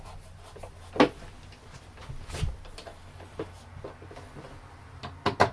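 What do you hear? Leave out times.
Scattered clicks, taps and scrapes of a screwdriver and hands working an electrical outlet into its box in a wooden cabinet, screws being driven in by hand, over a low steady hum.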